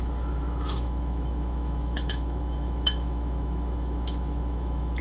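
A spoon clinking lightly against a dish a few times while soup is eaten: two quick clinks close together, another about a second later and a fainter one after that, over a steady low hum.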